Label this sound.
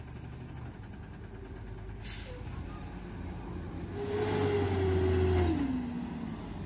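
garbage truck engine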